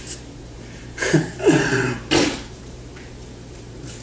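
Three short, breathy vocal sounds from a man, about one and a half seconds in, over a low steady hum.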